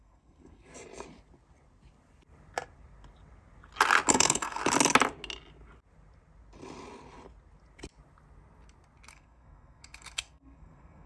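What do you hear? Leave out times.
Small sweets and their plastic and cardboard packaging handled by hand: a string of light clicks, taps and rattles.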